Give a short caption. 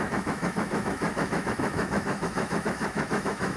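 Steam locomotive running, heard from its footplate: its exhaust beats come in a fast, steady rhythm.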